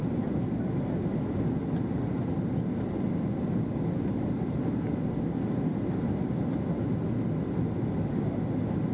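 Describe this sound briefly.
Steady low rumble of engines and airflow heard inside the cabin of a Boeing 737 in flight, on its approach to land.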